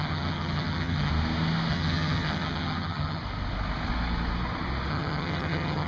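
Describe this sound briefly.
Engine of a military 6x6 cargo truck running as the truck drives toward the microphone.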